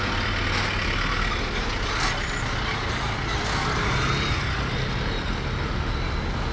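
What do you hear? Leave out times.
Busy city street traffic: cars, motorcycles and a truck running and passing, a steady rumble of engines and tyres.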